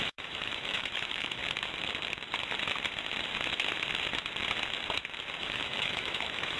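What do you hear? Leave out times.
Large fire crackling and popping densely and without pause as it burns the wreckage of a crashed helicopter.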